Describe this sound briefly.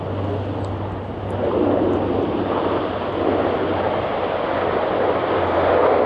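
Turboprop airliner coming in to land at a nearby island airport.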